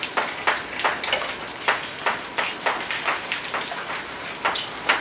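Chalk writing on a blackboard: a quick, irregular run of sharp taps and short strokes, about three a second.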